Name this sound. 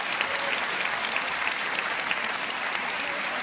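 applause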